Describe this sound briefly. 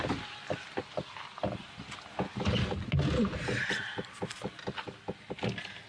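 A person getting into a truck's cab: rustling and scattered knocks from climbing in and handling.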